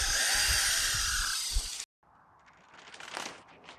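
A corded power drill runs steadily with a high whine for about two seconds, driving out fasteners on a hoop house's rail, then stops abruptly. Faint rustling of the plastic greenhouse sheeting follows near the end.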